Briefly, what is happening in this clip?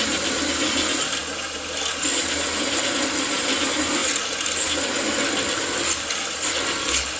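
Vertical milling machine spindle running while a twist drill bores clearance holes through two clamped flat bars, with a steady machine hum and intermittent short ticks and scrapes from the cut and its chips.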